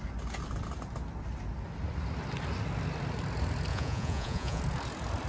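Steady low rumble of a vehicle driving, heard from inside, with a few faint rattles and clicks over it. It grows slightly louder near the end.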